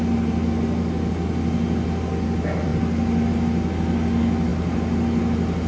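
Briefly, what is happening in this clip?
Okuma Captain L-470 CNC lathe running with its spindle turning the chuck.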